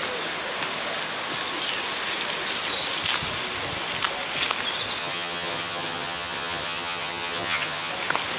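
Steady high-pitched insect buzz, like crickets, over quiet outdoor background noise, with a few faint clicks.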